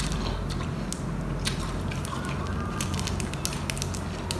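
A person chewing a mouthful of food while a plastic snack wrapper is handled, giving many short, sharp crackles and clicks over a steady low hum.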